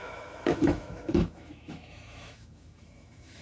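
Handling noise at a work table: a breathy rustle, then three sharp knocks in quick succession about half a second in, the last the loudest.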